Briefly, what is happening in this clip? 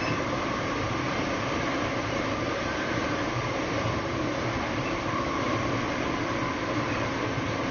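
Siemens Charger locomotive with its Cummins QSK95 V16 diesel engine running at a steady pitch: a continuous drone with a few steady tones, and a couple of faint knocks.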